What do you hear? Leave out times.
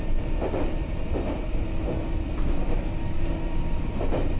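Onboard running sound of a Meitetsu 6000 series electric train.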